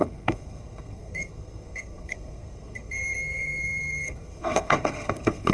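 Capacitor Wizard in-circuit ESR meter beeping: four short chirps as the probes meet a capacitor's leads, then one steady tone of just over a second that cuts off suddenly. The beep is the meter's sign that the capacitor's ESR reads in the good range. A few light clicks follow near the end.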